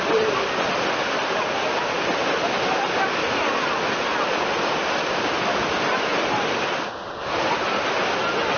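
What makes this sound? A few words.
wave pool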